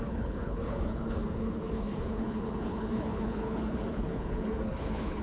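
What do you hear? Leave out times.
New York City subway train running steadily on the rails: a loud continuous rumble with a faint steady whine over it and a few sharp clicks.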